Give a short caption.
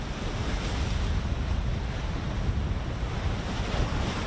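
Wind buffeting the microphone over the rushing of the open sea.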